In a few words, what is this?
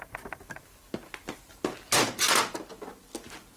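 tools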